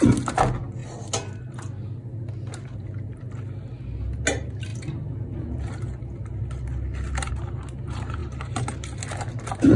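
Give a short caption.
Dry güllaç starch-wafer sheets crinkling and crackling as they are laid and pressed into a metal tray, with milk ladled over them. Three louder knocks of a utensil against the metal tray are spread through.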